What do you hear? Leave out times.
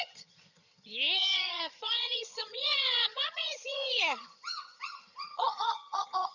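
Labrador puppies whining and yelping in repeated high-pitched cries.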